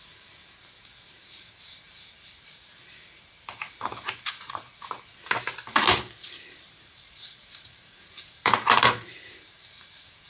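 Small rubber balloon being handled and pulled with sticky hands: a run of small crackling clicks about three seconds in, then two louder bursts of rubbery crackling and squeaking about three seconds apart.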